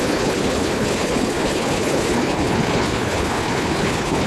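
Fast-flowing river water rushing steadily below a bridge, an even unbroken rush.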